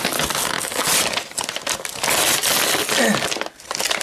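Brown paper bag crumpling and rustling as it is handled, a dense crackly noise that drops away briefly near the end.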